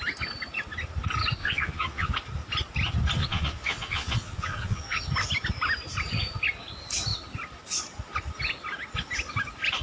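Olive-winged bulbuls calling: a busy stream of short chirping notes, with a few longer thin whistles, over a low rumble.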